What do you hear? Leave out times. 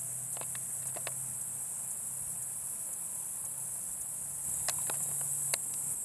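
Steady high-pitched chorus of insects trilling without a break, with a few faint scattered clicks.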